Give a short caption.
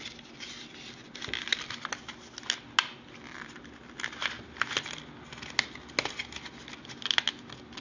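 A memory card's cardboard retail pack being torn open by hand: irregular crinkling and tearing of card with many sharp clicks, hard going to get into.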